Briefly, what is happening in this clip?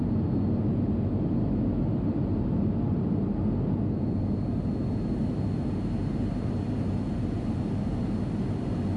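Steady roar of a Boeing 757's jet engines and airflow heard inside the passenger cabin on descent, deep and even.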